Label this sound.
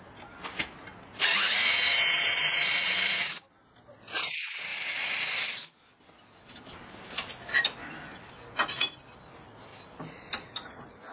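drill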